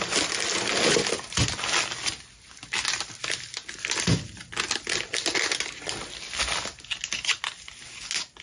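Plastic bags of paydirt and their packing crinkling and rustling as they are handled in a shipping box, with three sharp knocks spread through it.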